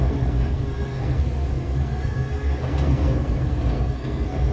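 Jackson 6700 ballast tamper running steadily, its engine and hydraulics droning low and even as heard from the operator's seat.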